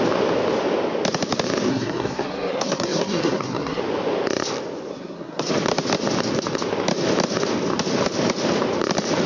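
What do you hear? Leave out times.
A Nuclear Shockwave 600-shot compound firework cake firing in rapid volleys: a dense, continuous string of shots, bangs and crackling, with two brief lulls between sequences.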